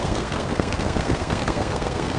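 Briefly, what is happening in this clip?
Steady rain falling on a tent, an even, dense hiss with no single drops or thunder standing out.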